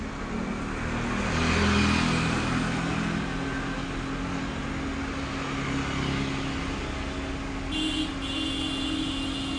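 Street traffic: a motor vehicle engine running close by with a steady hum, and a louder vehicle passing about one and a half seconds in. A high steady tone sounds for a couple of seconds near the end. The sound cuts out briefly at an edit, and different traffic noise follows.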